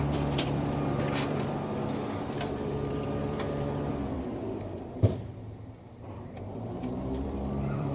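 Steady drone of a small engine on a garden machine running next door, dropping away about four and a half seconds in and picking up again near the end. Over it come a few sharp clicks of sprue cutters snipping plastic model parts off the sprue, the loudest about halfway through.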